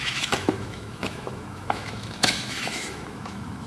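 Paper rustling and crackling as a folded instruction booklet is handled and opened out, with several short, sharp crinkles; the loudest comes about two and a half seconds in.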